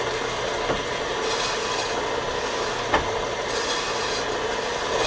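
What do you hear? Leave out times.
A 1940 electric meat slicer running, its spinning blade cutting slices from a pastrami point: a steady whirr with a few light clicks.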